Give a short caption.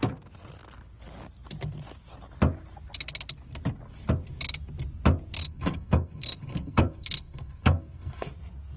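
Socket wrench working on a car battery terminal clamp: irregular metallic clicks and clinks, with a few short runs of rapid clicking, as the terminal is tightened on a car that would not start.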